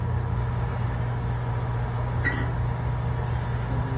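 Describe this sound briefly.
Rotary tattoo machine running steadily with a low, even hum as it shades with a round-shader needle cartridge.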